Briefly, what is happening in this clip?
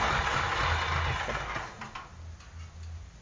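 A sawmill's small petrol engine and circular saw blade running.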